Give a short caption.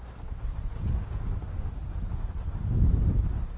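Car door being opened.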